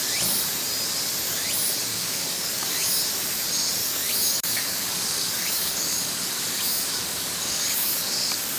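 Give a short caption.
Cicadas singing in summer: a steady high hiss.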